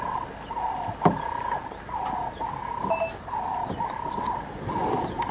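A wild animal's call repeated steadily, about three calls every two seconds, each a short level note with a lower, slightly falling note beneath it. A single sharp knock comes about a second in.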